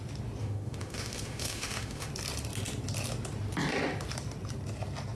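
Foil booster-pack wrapper crinkling and crackling as it is cut open with scissors and the cards are pulled out, with a louder rustle about three and a half seconds in.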